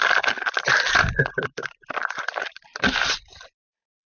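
Plastic wrapper of a football trading-card pack being torn open and crinkled by hand, a run of crackling rustles that dies away about three and a half seconds in.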